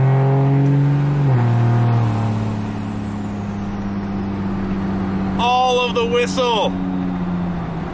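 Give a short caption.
Cummins turbo-diesel in a Dodge Ram pickup, heard from inside the cab, pulling away from a stop.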